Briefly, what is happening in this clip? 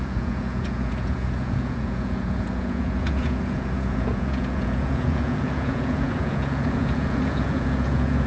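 JCB backhoe loader's diesel engine running under load as the machine drives forward pushing soil and rocks with its front bucket, growing steadily louder as it comes closer.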